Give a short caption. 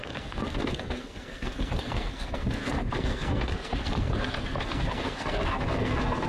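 Full-suspension mountain bike descending a dirt and rock trail: tyres rolling and crunching over dirt and stones, with frequent rattles and knocks from the bike over rough ground and a low rumble of wind on the microphone.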